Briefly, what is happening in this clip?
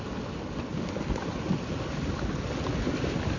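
Flash-flood debris front, a mass of logs and branches shoved along by muddy water down a dry wash, giving a steady low rumble with a few scattered cracks of wood, slowly growing louder as it advances.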